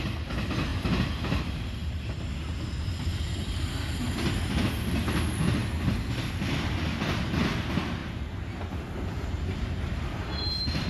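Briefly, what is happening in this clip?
Freight train's autorack cars rolling slowly across a railroad diamond, steel wheels clattering over the crossing's rail gaps.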